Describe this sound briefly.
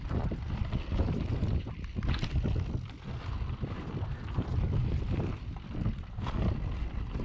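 Mountain bike ridden over a dirt trail: tyre rumble and a constant rattle of knocks as the bike goes over rough ground, with wind buffeting the microphone.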